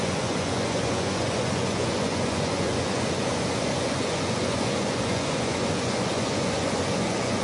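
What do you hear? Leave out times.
River water rushing down a series of rocky cascades of a waterfall, a steady, unbroken wash of whitewater.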